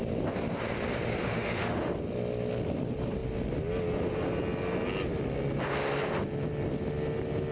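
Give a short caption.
Motorcycle engine running hard at speed, its pitch slowly climbing as it accelerates, with steady wind rush and several gusts of wind buffeting the microphone.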